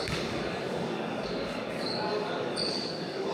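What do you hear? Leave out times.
Voices calling and shouting in an echoing sports hall during a break between volleyball rallies, with scattered sharp knocks of a volleyball bouncing on the floor.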